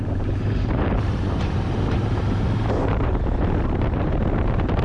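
Royal Enfield motorcycle engine running steadily as the bike rides along, with wind buffeting the microphone.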